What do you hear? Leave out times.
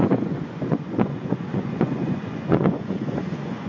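Road traffic and engine noise heard while riding in open air along a busy street, with wind buffeting the microphone in irregular gusts.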